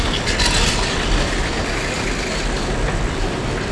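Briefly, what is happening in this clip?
Steady low rumble of a bicycle rolling over city streets.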